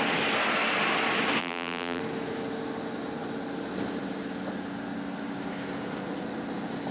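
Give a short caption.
Machinery on a truck-frame riveting line running steadily: a loud, even hiss over a steady hum.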